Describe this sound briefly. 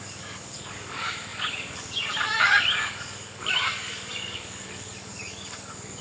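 A herd of white-lipped peccaries giving short harsh grunts and squeals at irregular intervals, a few of them loud, over a steady high insect drone.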